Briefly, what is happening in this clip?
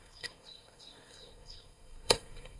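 Hammer blows on a steel punch held in a bench vice, driving out an old leaf spring bush: sharp, ringing metal strikes in quick runs of about five.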